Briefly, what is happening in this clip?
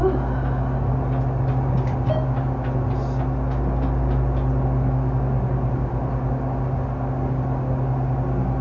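ThyssenKrupp Endura hydraulic elevator travelling up, heard from inside the cab.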